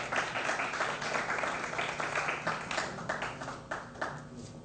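A small audience applauding, many hands clapping together, thinning out to a few last claps about four seconds in.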